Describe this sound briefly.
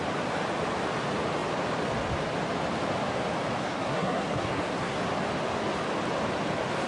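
Fast-flowing river rushing over rocks and rapids, a steady full rush of water.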